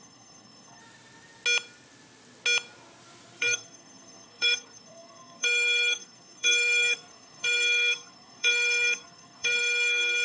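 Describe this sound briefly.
Burglar-alarm keypad buzzer counting down a panic delay.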